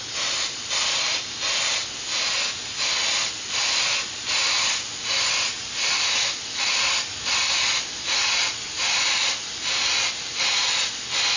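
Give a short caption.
Airbrush hissing as it mists paint onto a T-shirt.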